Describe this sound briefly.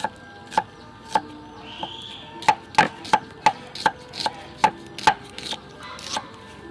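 Cleaver slicing shallots on a wooden chopping board.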